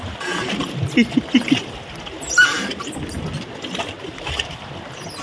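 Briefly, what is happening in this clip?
Sea water sloshing and splashing against a small boat.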